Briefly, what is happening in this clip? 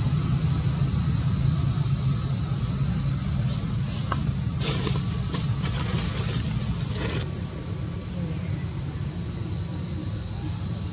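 A steady, high-pitched chorus of insects, such as crickets or cicadas, drones without a break.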